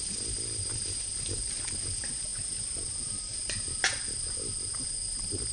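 White-lipped peccaries feeding: scattered chewing, crunching and low grunts, with one sharp click a little past three and a half seconds in. A steady high hum runs underneath.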